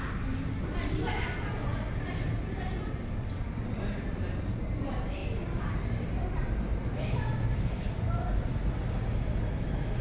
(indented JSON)
{
  "title": "Shanghai, China - In the subway",
  "date": "2013-11-21 16:12:00",
  "description": "walking in the Yuyuan Garden station, from Yuyuan Garden Station to East Nanjing Road Station, Binaural recording, Zoom H6+ Soundman OKM II",
  "latitude": "31.24",
  "longitude": "121.48",
  "altitude": "6",
  "timezone": "Asia/Shanghai"
}